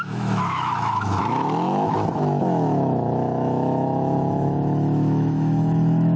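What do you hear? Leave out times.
Subaru Impreza rally car's flat-four engine revving hard and changing gear repeatedly as it slides through a tarmac corner and accelerates.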